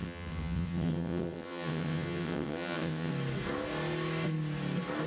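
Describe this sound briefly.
Mercedes-Benz W205 C300 with an AWE Tuning exhaust, its turbocharged four-cylinder engine revving repeatedly, the pitch climbing and falling back again and again.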